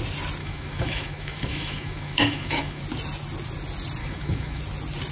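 Dosa sizzling softly on a hot tava, its top just oiled, while a wooden spatula rubs the oil across it. One sharp click comes a little under two and a half seconds in.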